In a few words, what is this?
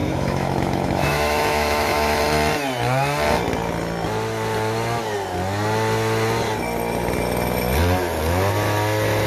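chainsaw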